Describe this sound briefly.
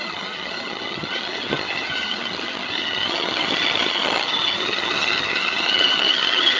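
Tamiya CR-01 RC crawler's electric motor and gearbox whining as it drives through wet snow.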